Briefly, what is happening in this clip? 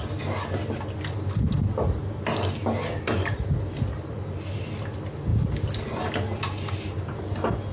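Wooden spatula stirring chicken and yogurt in a nonstick pot, knocking and scraping against the pot in irregular clicks.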